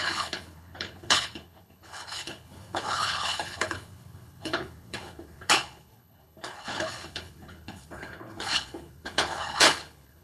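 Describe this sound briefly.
Steel spoon scraping and stirring a thick sesame-and-jaggery burfi mixture around a stainless steel pan in quick repeated strokes.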